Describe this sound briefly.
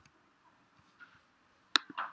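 A handful of faint, separate clicks from computer keys and a click: keystrokes finishing a typed spreadsheet formula.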